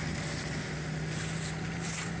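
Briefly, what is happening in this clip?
A hand brush sweeping snow off a car's body and windows.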